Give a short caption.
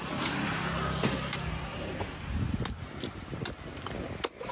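Large knife chopping fish steaks on a wooden chopping block: about seven sharp, irregularly spaced chops of the blade into the wood.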